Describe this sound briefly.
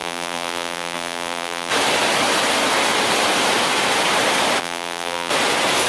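A steady, even rushing hiss that does not change.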